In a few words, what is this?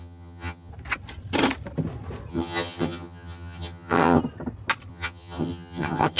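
angle grinder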